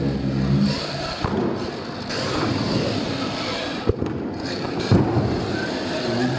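Radio-controlled monster truck's motor revving as it drives up a ramp and jumps, with two sharp knocks of the truck hitting down and tumbling, about three and a half seconds in and again a second later.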